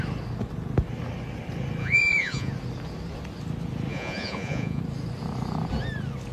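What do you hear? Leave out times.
Newborn Siberian kittens mewing: about five short, high-pitched cries that each rise and fall, over the mother cat's steady low purring.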